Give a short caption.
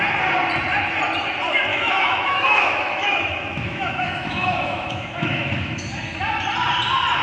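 Game sounds in a large gym: a basketball being dribbled on a hardwood floor among indistinct calls from players and spectators.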